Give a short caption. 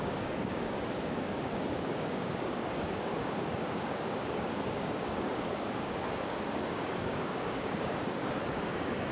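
Ocean surf breaking and washing up a flat beach, an even, steady rush of water without separate crashes.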